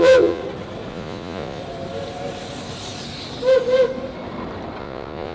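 Geared steam locomotive passing close by, its steam whistle giving two quick toots at the start and two more about four seconds in, each toot bending up and down in pitch. Between the toots come the steady running noise and steam hiss of the passing train.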